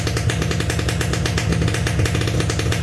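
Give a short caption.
Yamaha RX-King's air-cooled single-cylinder two-stroke engine running steadily on a cold start, with the choke pulled.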